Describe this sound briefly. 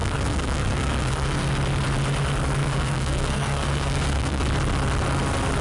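Yuneec Q500 quadcopter's electric motors and propellers running, heard very loud and close up. It is a steady, noisy whir with a low hum that shifts a little as the drone flies low.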